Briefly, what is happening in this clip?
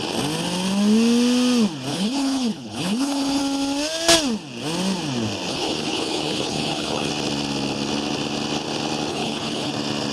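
Webra 61 glow engine with a tuned pipe, driving a RamTec ducted fan with a cut-down RK40 rotor on a test stand. It runs faintly at idle.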